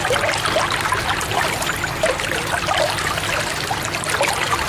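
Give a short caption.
A stream of running water splashing over a plastic toy dump truck held in the hands and into a shallow pool of water below, steady throughout.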